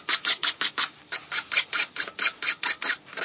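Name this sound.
file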